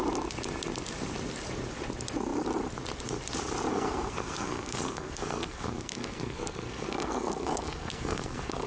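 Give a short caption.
Wood fire crackling with sharp pops inside a metal stove.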